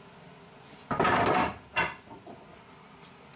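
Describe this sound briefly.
Wooden boards knocking and clattering as they are handled and set down on a workbench.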